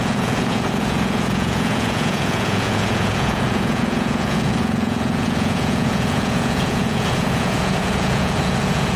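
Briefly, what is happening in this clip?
GX2113 wood chipper with its large electric drive motor running steadily and loudly, mixed with the engine of an excavator working beside it.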